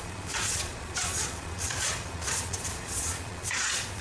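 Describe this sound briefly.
Cards being shuffled by hand: a series of short, crisp rustles, about eight, irregularly spaced.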